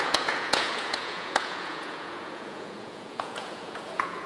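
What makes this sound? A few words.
table tennis ball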